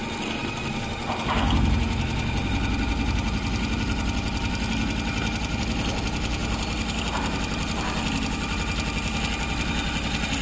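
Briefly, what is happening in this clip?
Computer-controlled heating-wire sewing machine running steadily, a continuous machine hum with a faint high tone.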